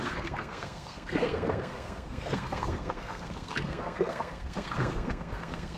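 Paddle strokes splashing in river water, a stroke about every second, over a thin steady low hum.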